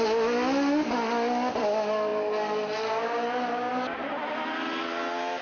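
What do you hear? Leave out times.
Racing cars' engines at full throttle, revving up and dropping back in pitch through repeated gear changes as several cars pass one after another.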